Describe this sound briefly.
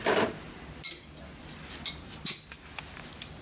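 Scattered metallic clicks and knocks of a ratchet wrench and the engine's belt drive as the belt is worked off the pulleys.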